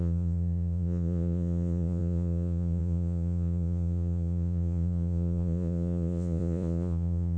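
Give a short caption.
Yamaha MT-07's 689 cc parallel-twin engine running under way.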